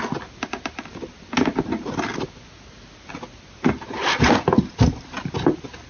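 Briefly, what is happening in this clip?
Two cats play-fighting at a cardboard box: irregular bursts of scratching and rustling, with light knocks of paws and claws on the cardboard and carpet.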